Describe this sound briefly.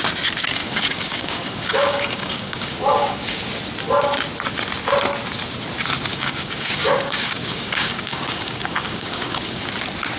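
Paper inserts and small cardboard boxes from an iPhone 4 package being handled: rustling, crinkling and light taps throughout.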